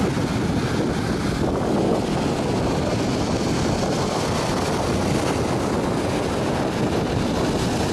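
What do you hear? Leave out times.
Storm surf breaking and washing up a pebble beach, with strong wind buffeting the microphone.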